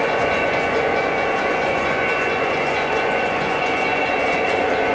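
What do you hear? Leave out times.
O gauge model train of two Conrail EMD GP30 diesel locomotives pulling a hopper along three-rail track, running steadily with a continuous hum.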